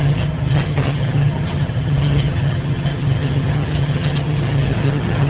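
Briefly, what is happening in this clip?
Tram in motion, heard from inside the car: a steady heavy rumble of wheels on rails with scattered clicks and rattles.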